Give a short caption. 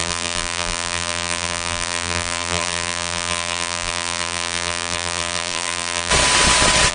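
Steady loud hiss of audio line noise, with a low electrical hum and a thin steady high tone underneath.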